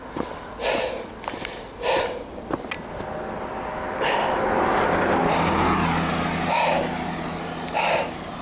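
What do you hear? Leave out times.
A person breathing hard close to the microphone.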